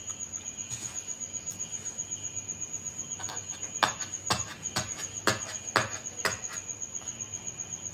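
A faint high-pitched tone pulsing about seven times a second, with a run of about ten sharp clicks in the middle.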